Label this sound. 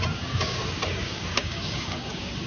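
clicks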